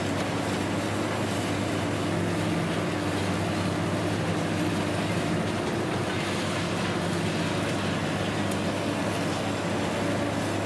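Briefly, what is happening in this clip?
Long-reach demolition excavator's diesel engine running steadily with a low hum, over the crunching of reinforced concrete and falling rubble as the building is pulled down.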